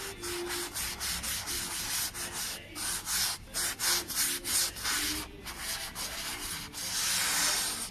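A solvent-soaked cloth is rubbed back and forth over a copper etching plate, scrubbing off the stop-out varnish and rosin ground. It makes a series of quick scrubbing strokes, a few a second, then one longer continuous rub near the end.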